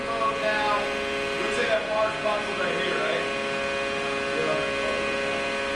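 Steady electrical hum, made of many steady tones, from the concrete compression testing machine standing idle with its broken column specimen. Faint murmured voices run under it in the first few seconds.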